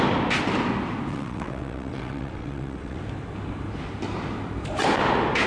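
Tennis racket striking the ball on a serve, a sharp crack that rings on in the echo of a large indoor tennis hall, with a fainter knock about half a second later. Another loud racket hit comes about five seconds in, followed by a smaller knock.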